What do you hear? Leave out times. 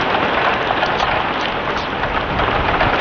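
Steady rain falling during a thunderstorm.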